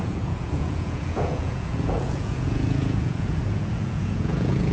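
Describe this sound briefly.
Road traffic: motor vehicles running past in a steady stream.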